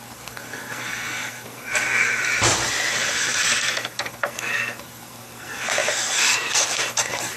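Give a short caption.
Handling noise from a hand-held camera and the device being moved, with rustling and a few sharp knocks.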